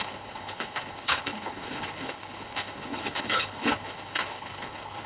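A few scattered sharp clicks and light knocks, the loudest about a second in and a cluster around three to four seconds in, over a faint steady high tone.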